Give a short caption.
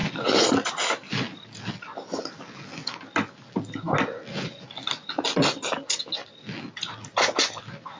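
Close, wet eating sounds of a man eating fish in curry with his hands: irregular chewing, lip smacks and sucking.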